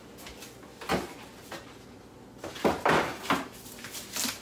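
Handling a cardboard box and printed catalogs: a few short knocks and rustles, the loudest cluster about three seconds in.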